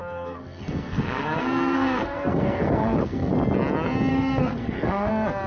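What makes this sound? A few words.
cow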